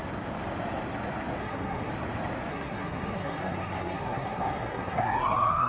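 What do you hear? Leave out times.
Steady street traffic noise.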